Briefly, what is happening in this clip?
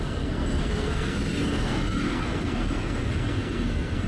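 City street traffic: the engines of cars and motorcycles passing.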